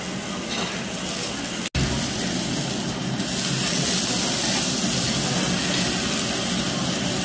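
Beef sizzling on a charcoal grill: a steady hiss, broken by two brief drop-outs about half a second and two seconds in.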